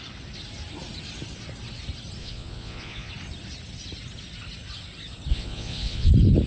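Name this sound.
birds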